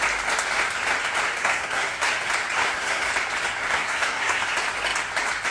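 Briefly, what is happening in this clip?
Audience applauding.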